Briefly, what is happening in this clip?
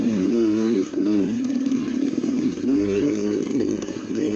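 Dirt bike engine on the trail, revving up and backing off in repeated bursts as the throttle is opened and closed.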